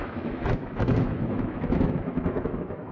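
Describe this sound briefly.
Thunder from a lightning strike at close range.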